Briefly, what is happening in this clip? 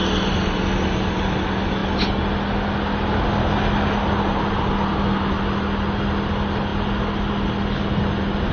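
Motorcycle cruising at steady speed: a steady engine hum under wind and road noise.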